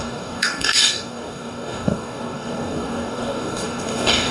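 Two sharp metallic clinks just before a second in, then a smaller knock and quieter handling: the screws from the back of a DLE 55 model-aircraft engine's crankcase and the hex screwdriver being handled against the metal engine as the crankcase screws are removed.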